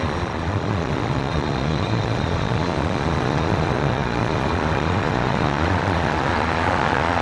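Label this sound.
traffic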